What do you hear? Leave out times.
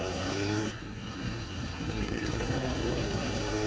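KTM 300 two-stroke motorcycle engine at racing speed, revving up through the gears and dropping back again and again as the throttle is opened and shut for each corner.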